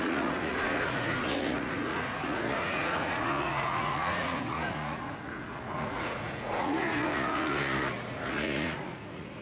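Motocross dirt bike engines revving hard, their pitch rising and falling as the bikes race and jump around a dirt track, loudest just after the start and again about six and a half seconds in.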